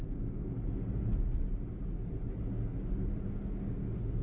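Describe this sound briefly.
In-cabin sound of a Suzuki Alto kei car driving: the steady low hum of its small three-cylinder engine over tyre and road rumble.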